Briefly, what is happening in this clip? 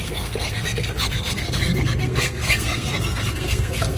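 American bully puppies panting steadily.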